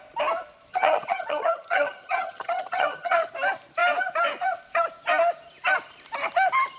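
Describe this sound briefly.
A pack of beagles in full cry, several hounds baying and chopping over one another without a break as they run a rabbit's scent track.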